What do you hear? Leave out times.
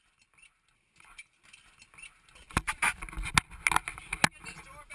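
Commotion inside a small plane's cabin just after an ocean ditching.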